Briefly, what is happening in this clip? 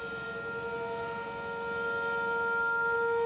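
Outdoor warning sirens sounding a steady tone, more than one at once.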